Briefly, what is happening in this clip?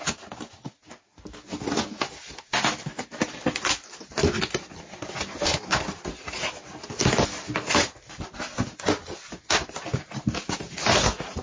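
Corrugated cardboard shipping box being opened by hand: the lid and inner flaps rubbing, scraping and rustling.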